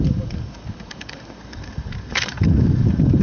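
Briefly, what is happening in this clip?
Dry reed stems rustling and crackling against the camera, with low bumps of handling noise; a few light clicks.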